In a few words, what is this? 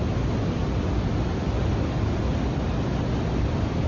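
waterfall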